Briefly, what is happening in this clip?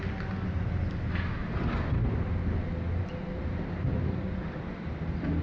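Hyundai YF Sonata engine running at idle with a steady low hum as the car is moved a short way.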